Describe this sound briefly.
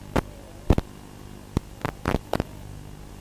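Static on the audio channel of an analog 5.8 GHz FPV video link.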